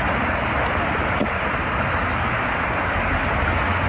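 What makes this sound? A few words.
river rapids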